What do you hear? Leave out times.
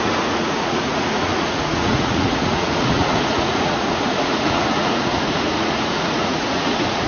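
Loud, steady rush of a waterfall: the 25 m Otodome Falls plunging into its pool, loud enough to drown out speech.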